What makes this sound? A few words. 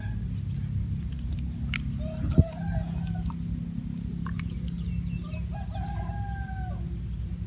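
rooster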